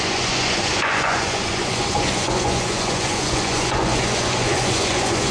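Ghee and butter sizzling steadily in a frying pan with ginger-garlic paste and red chilli powder, stirred with a silicone spatula that scrapes the pan a few times, about a second in and again near four seconds.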